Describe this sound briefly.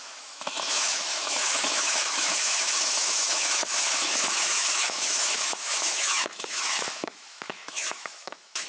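Diwali rockets launching en masse from a bucket: a dense, continuous hissing of many rocket motors, peppered with sharp pops and cracks.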